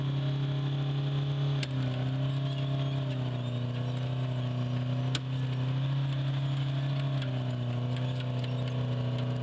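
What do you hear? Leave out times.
Engine of a tracked wheel trencher running steadily while its cutting wheel digs a trench.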